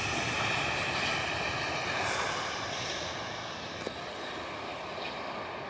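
Airbus A380's four jet engines running loud as it rolls along the runway after touchdown: a steady rush with a high whine over a deep rumble, easing slightly toward the end.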